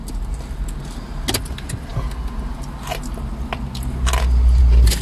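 Eating fried chicken: scattered crunches, chews and small clicks over a steady low rumble that swells louder for about a second near the end.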